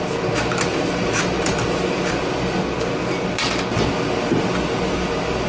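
Handling noises from a cordless angle grinder fitted in a plywood-and-metal saw base, with the motor off: a few faint clicks, then three sharper knocks a little past the middle, over a steady low background hum.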